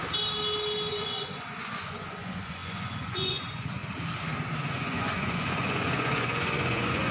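Steady street traffic with a vehicle horn sounding twice: a toot of about a second near the start and a short toot about halfway through.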